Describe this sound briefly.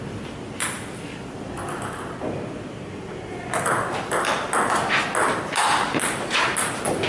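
Table tennis rally: the ball clicks sharply off paddles and the table, a few scattered bounces first.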